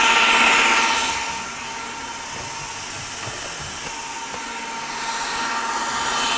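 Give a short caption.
Electric food processor with a blender jug running, mixing a runny cake batter: a steady motor whine whose loudness swells and eases.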